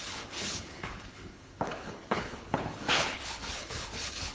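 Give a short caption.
Rapid back-and-forth scrubbing of a wet macrocarpa bench with a hand scrubber, lifting off the grey weathered surface.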